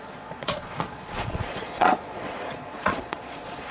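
Sharp clicks and light knocks from the harness buckle and straps of a Joie Bold child car seat being unbuckled and handled: a few separate clicks, the loudest about two seconds in and another about a second later.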